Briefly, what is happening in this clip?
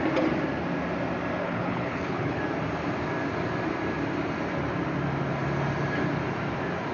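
Diesel engine and hydraulics of a material-handling excavator running steadily while it works a log grapple.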